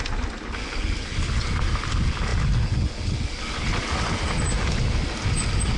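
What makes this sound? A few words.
mountain bike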